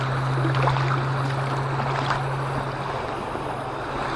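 River water flowing, a steady rush of current around the wading angler, with a low steady hum that fades out about three seconds in.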